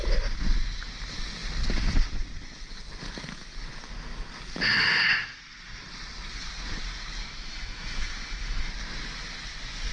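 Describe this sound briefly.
Whitewater rushing and splashing close around a soft-top surfboard riding shorebreak, with wind buffeting the microphone.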